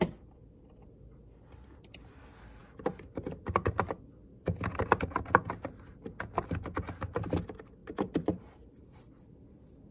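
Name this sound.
computer keyboard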